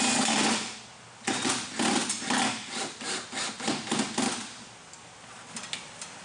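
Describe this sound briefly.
Cordless drill driving self-drilling screws into a rolling shutter's hood cover.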